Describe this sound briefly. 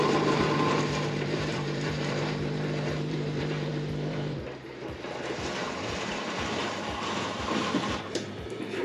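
Siemens EQ500 classic fully automatic coffee machine running its milk-system cleaning.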